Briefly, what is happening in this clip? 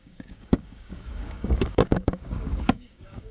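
Muffled, unclear voices mixed with irregular knocks, clicks and rustling, as of a camera handled close to the microphone.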